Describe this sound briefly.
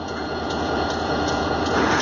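Diesel locomotive idling steadily while the turntable carrying it rotates.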